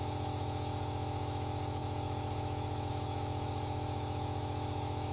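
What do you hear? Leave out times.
Compressor nebulizer running steadily: a constant motor hum under a high hiss of air and mist through the medication cup and face mask.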